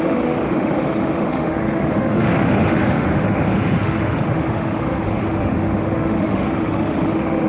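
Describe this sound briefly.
Aircraft engines running at the airfield: a steady droning hum with a single tone held throughout.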